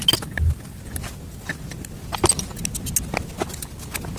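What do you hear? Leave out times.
Metal hand tools clinking and clattering in irregular sharp knocks: a wrench and socket ratchet working the nuts as studs are unscrewed from a cylinder head, and loose steel studs and nuts being set down.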